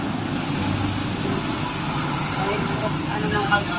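Steady roadside traffic noise from vehicles on a street, with faint voices in the background near the end.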